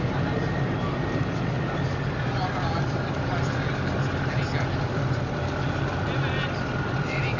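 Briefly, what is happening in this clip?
Steady low drone of a boat engine running at a constant speed, under a continuous noisy hiss.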